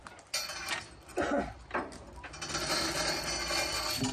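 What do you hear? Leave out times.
Steel binder chain clinking and rattling against the log truck's load and frame as it is pulled through and hooked up to secure the logs. It comes in irregular bursts.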